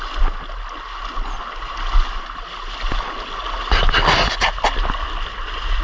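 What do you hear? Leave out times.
Shallow river water rushing and gurgling around a wooden longboat's hull and the legs of people wading as they push it upstream, with a few louder splashes.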